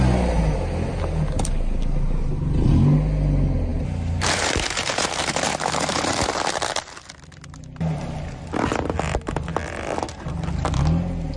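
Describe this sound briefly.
Car engine running and revving as the car rolls over and crushes objects, with scraping and crackling.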